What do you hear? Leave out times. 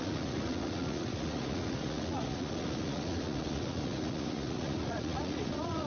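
Steady rushing of a fast, shallow river running over rapids, a constant low rush of water.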